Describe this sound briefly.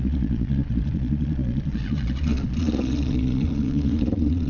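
Motorbike engines running with a steady low rumble.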